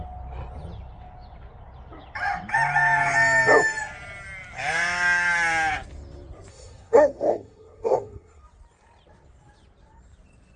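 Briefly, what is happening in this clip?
Farmyard animal calls: roosters crowing back and forth and sheep bleating, with short single barks from a Great Pyrenees dog at the fence.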